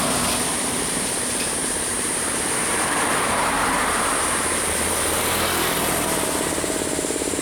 銅門村, Sioulin Township - In the side of the road
In the side of the road, Traffic Sound, Cicadas sound, Construction Sound, Hot weather
Zoom H2n MS+XY